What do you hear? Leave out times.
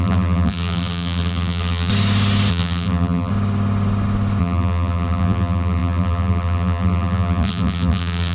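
Air spray gun hissing as clear coat is sprayed onto a car bumper, in several long passes with breaks between them.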